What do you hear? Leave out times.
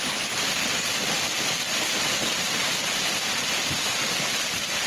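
Torrential rain mixed with hail pelting a paved street and lawn: a dense, steady hiss of drops and pellets that never lets up.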